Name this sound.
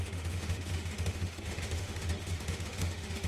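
car engine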